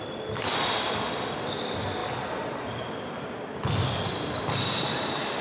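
Badminton sports hall ambience: high shoe squeaks on the wooden court floor and low thuds of footfalls and play, with two sharper knocks about half a second and three and a half seconds in.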